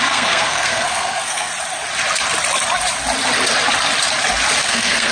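Steady rush of flowing river water, with one sharp click about two and a half seconds in.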